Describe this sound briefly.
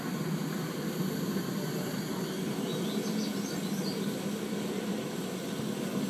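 Steady hiss of a five-inch gauge coal-fired Polly 6 miniature steam locomotive, steam venting from its chimney, with a low steady hum underneath and no exhaust beats.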